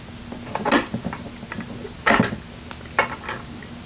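A few faint, sharp clicks against near silence: metal tweezers popping the front I/O ports' flex-cable connectors off a Mac mini logic board. The clearest click comes about a second in, a close pair a little past two seconds, and fainter ticks follow.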